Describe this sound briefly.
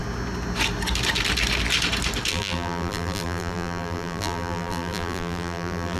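Kitchen knife scraping raw turkey wing meat off the bone and tapping on a plastic cutting board: scattered clicks and knocks over a steady low hum.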